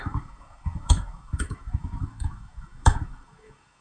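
A few separate sharp clicks from a computer keyboard and mouse, the two loudest about a second in and about three seconds in, as a command is entered and the page is refreshed.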